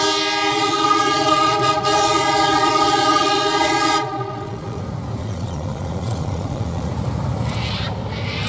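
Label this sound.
locomotive horn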